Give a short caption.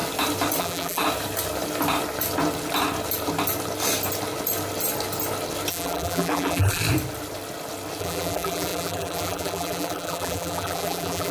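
Steel slotted spoon stirring curry in an aluminium pot, scraping and clinking against the metal in an irregular run of strokes.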